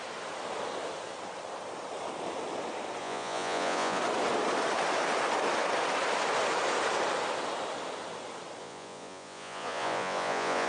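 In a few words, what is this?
ocean waves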